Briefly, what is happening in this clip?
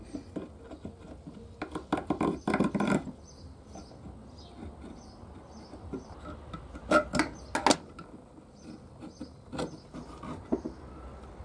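Workbench handling sounds: wooden strips and metal parts being rubbed, tapped and clicked together.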